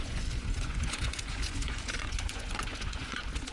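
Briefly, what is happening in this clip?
Giant Trance full-suspension mountain bike riding over dirt singletrack and roots.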